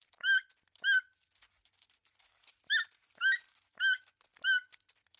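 A toucan calling: six short notes, two near the start and then four more about 0.6 s apart, each a quick rise and fall in pitch, over a faint crackling hiss.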